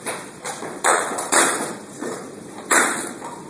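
Table tennis ball clicking off bats and the table in a short exchange: a few light ticks, then a sharp clack about half a second in, another half a second later, and one more about a second and a half after that.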